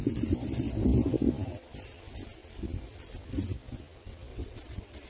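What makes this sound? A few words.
nestling bird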